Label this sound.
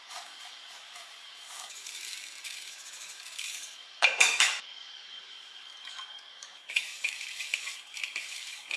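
kitchen knife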